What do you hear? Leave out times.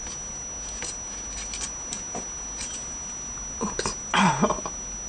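Baby striped skunk's claws clicking and scraping on the wire door of a plastic pet carrier as it climbs, a few scattered ticks.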